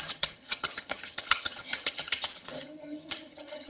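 Tarot cards being shuffled by hand, a quick run of soft card flicks and slaps. From about three seconds in, a held, hummed voice tone sounds under it.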